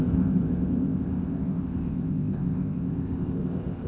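Motor scooters passing close by on a busy street, their small engines running, with general traffic noise behind.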